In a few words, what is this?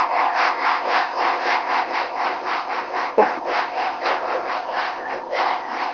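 sandpaper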